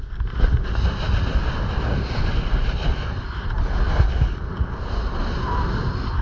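Wind rushing over an action camera's microphone as a snowboard runs fast through deep powder, with the steady hiss of the board cutting through the snow.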